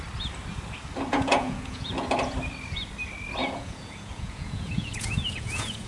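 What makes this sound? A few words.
metal ramps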